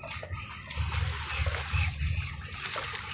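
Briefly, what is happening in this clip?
Sea water splashing and lapping at the edge of a rocky shore.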